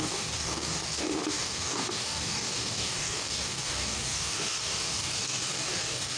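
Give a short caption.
Crispy battered fried tempeh (tempe kriuk) crunching as it is broken and eaten: scattered, irregular crunches and crackles over a faint steady hiss.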